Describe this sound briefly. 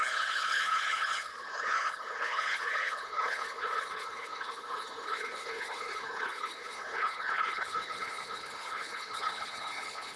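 Steam wand of a De'Longhi Stilosa EC260BK espresso machine frothing milk in a cup.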